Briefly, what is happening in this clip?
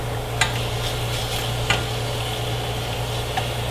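Chicken breasts frying in oil in a stainless steel pan, a steady sizzle.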